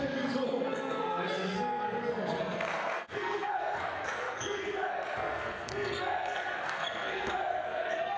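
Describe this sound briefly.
Basketball game sound in a gymnasium: a ball dribbling on the hardwood floor amid players' and spectators' voices echoing in the hall.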